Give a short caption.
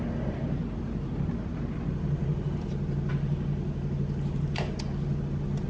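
A steady low hum with a couple of sharp clicks.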